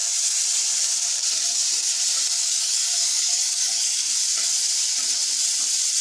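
Ginger paste, turmeric and cumin seeds frying in hot mustard oil in a kadai: a steady sizzle, with the wooden spatula stirring them through the oil.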